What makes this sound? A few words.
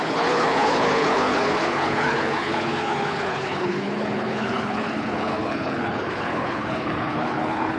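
race car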